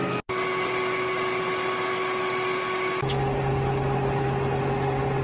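A steady machine hum with a few faint steady tones in it. Its pitch and character change abruptly about three seconds in, and a few faint clicks come near the end.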